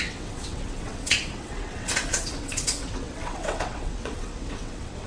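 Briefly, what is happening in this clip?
Close-up eating sounds: wet chewing and lip smacks over a mouthful of rice and curry eaten by hand, heard as scattered, irregular sharp clicks.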